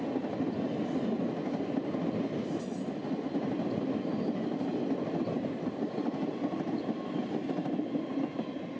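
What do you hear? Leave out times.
Union Pacific passenger cars rolling past, a steady, loud rumble of steel wheels on the rails with clickety-clack over the rail joints.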